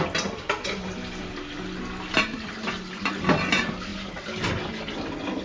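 Stainless-steel steamer pot and lid clinking and knocking as the lid is fitted on, several sharp metallic knocks over a few seconds.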